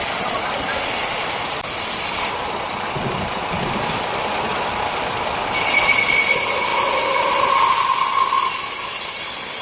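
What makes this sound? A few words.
circular saw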